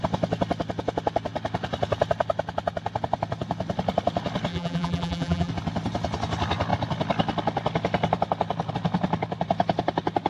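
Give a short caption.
Agusta-Bell 205 helicopter running with its two-bladed main rotor turning, a fast even beat of the blades over the turbine.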